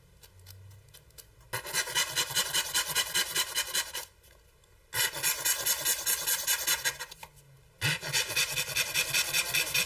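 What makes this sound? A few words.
hand saw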